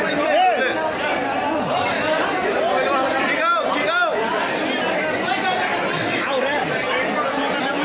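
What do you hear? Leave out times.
Many people talking at once in a large hall: a steady, overlapping crowd chatter.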